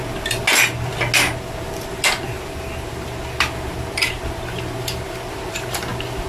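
Sharp clicks and taps of a metal straight-guide rod being slid and seated into a palm router's plastic base, the loudest in the first second and a half, then fainter ones every second or so. A faint steady hum sits underneath; the router is not running.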